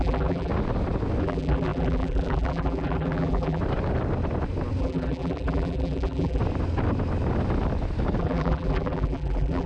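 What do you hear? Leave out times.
Kawasaki Ninja 500R's parallel-twin engine running as the motorcycle rides along, under heavy wind noise on the microphone.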